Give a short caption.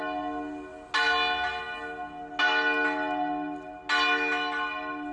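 Church tower bell ringing for mass.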